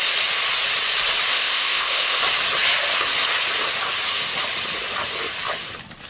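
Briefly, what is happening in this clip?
Hot oil and spices in a wok over a wood fire, sizzling loudly with steam.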